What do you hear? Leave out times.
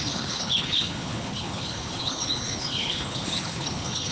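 Animal sounds edited together.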